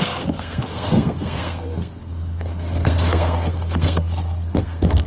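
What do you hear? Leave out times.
Packing tape being cut and ripped off a cardboard shipping box, with the cardboard flaps scraping and rustling as they are pulled open.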